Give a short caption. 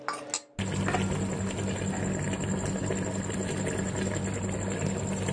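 Metal spoon scraping and clinking against an aluminium cooking pot as boiled goat trotters are stirred and moved about, a scatter of sharp clicks.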